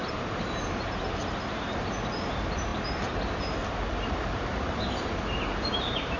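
Outdoor background with a steady hiss of ambient noise and a few short, high bird chirps scattered through it.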